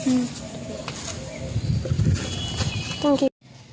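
Outdoor background sound with people's voices and a short spoken word; it cuts off abruptly near the end into a much quieter recording.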